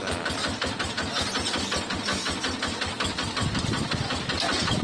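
Kubota 11.5 HP single-cylinder diesel engine of a small tracked combine harvester running at idle, a steady rapid chugging of about ten beats a second. A single sharp knock about four and a half seconds in is the loudest sound.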